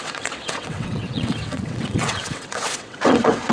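Footsteps on dirt and gravel while two-by-four boards are carried and handled. Near the end comes a cluster of loud, sharp knocks of lumber.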